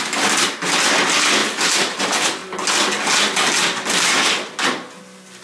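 Empty dog food bag rustling in bursts, about two a second, as a puppy plays with it; the rustling dies down about four and a half seconds in.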